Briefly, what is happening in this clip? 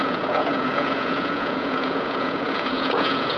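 Butter melting and sizzling in a stainless-steel saucepan, a steady fine crackle.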